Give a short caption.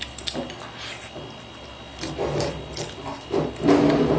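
Wooden chopsticks clicking and scraping against a bowl while picking up rice.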